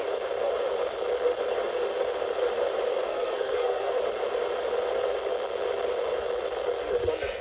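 Weather alert radio's speaker hissing with heavy static from a weak NOAA Weather Radio signal, the broadcast of the tornado warning largely buried in the noise.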